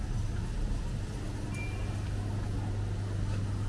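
Street traffic with a heavy vehicle's engine idling close by: a steady low hum that grows stronger after the first half-second, over the general noise of the road.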